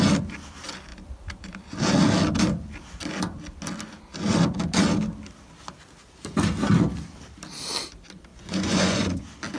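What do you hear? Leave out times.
Round chainsaw file rasping across the cutter teeth of a Stihl saw chain, sharpening them by hand.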